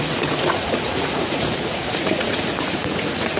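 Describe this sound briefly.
Steady rain falling on forest leaves, an even hiss dotted with scattered drop ticks, together with rustling and small crackles of footsteps through wet leaf litter and undergrowth.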